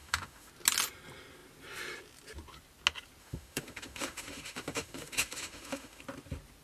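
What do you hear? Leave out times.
Irregular small clicks and taps of a plastic scale-model airframe and hobby tools being handled and set down on a cutting mat, with a few short scrapes.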